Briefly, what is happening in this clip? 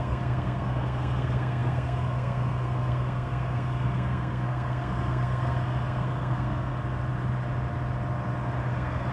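Deutz-Fahr combine harvester running steadily while harvesting oilseed rape: a constant low engine drone with steady machinery whines over a wash of noise, easing off slightly as it moves away.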